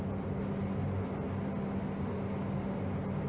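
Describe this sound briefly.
Steady airflow noise of a spray booth's ventilation fans, a constant hum under an even rushing hiss.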